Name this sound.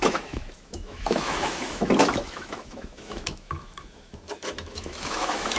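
water splashing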